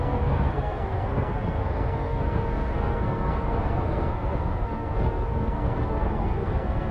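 Motorbike engine running under way, heard from the rider's position, with a steady whine that dips slightly in pitch about half a second in and again near the end as the bike eases off. Wind and road rumble lie under the whine.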